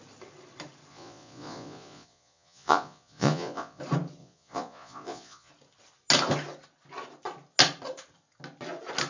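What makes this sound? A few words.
spoon in pot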